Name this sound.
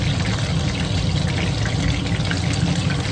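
deep frying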